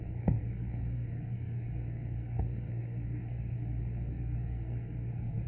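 A few light clicks and ticks of a thin metal precision tool against the metal parts of a camera lens being taken apart, the sharpest about half a second in, a weaker one about two and a half seconds in and a few faint ones near the end, over a steady low hum.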